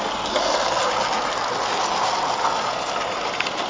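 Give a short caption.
N gauge model tank locomotive running along the track pulling coaches: the small electric motor whirring and the wheels clicking over the rail joints, louder at times as the train comes close.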